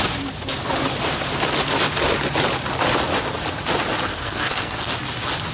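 Wood shavings being shaken out of a plastic bag into a chicken coop, with the bag crinkling and rustling as it is handled and gathered closed: a run of soft, irregular scratchy rustles.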